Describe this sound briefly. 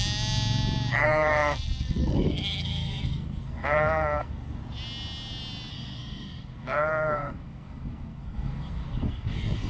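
Sheep and lambs bleating, about eight separate calls, some higher-pitched and some lower, over a steady low rumble.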